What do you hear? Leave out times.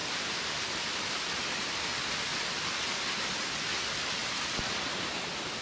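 Small, narrow waterfall pouring steadily down a mossy rock bank: an even, unbroken rushing hiss of falling and splashing water.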